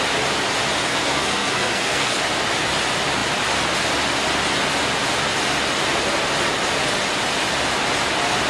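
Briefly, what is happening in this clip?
Steady rushing noise of air-resistance fan bikes (air bikes) being pedaled, their fan wheels churning air without a break.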